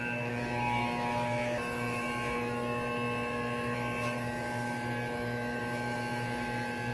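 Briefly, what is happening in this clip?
Corded electric hair clippers with a grade 1 guard running steadily, a mains-hum buzz whose tone shifts slightly as the blades pass through hair on the head.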